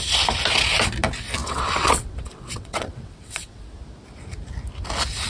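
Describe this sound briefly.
Pages of a Pentalic 4x6 sketchbook being turned by hand.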